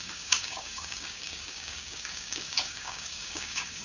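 Marinated webfoot octopus (jjukkumi) sizzling faintly in a frying pan on a Soto camping gas stove, a steady hiss with scattered small pops and crackles.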